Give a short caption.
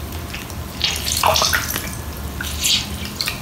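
Water dripping and splashing into a bowl as a wet microfibre cloth is wrung out, in a few separate drips.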